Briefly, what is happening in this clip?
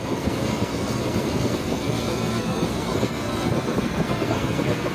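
Steady running and road noise heard from inside a moving open-sided rickshaw, mixed with wind buffeting the microphone.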